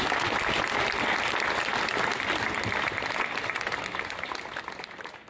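Audience applauding, a dense patter of many hands clapping, which fades away over the last few seconds and cuts off.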